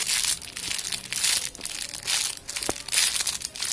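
Clear plastic wrapping crinkling in uneven repeated bursts as squishy toys sealed in their bags are picked up and handled, with one sharp tick about three seconds in.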